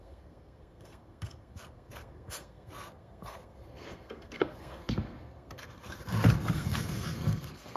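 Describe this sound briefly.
Contact adhesive being spread onto leather with an applicator.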